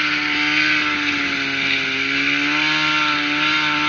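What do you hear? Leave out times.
Snowmobile engine running under way.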